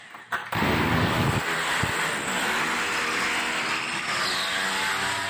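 A power tool starts with a click about half a second in and runs loudly and steadily.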